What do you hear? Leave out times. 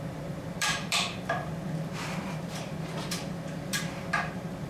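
Sharp metal clicks and clinks from a hand wrench and socket tightening bolts on an aluminium cylinder head.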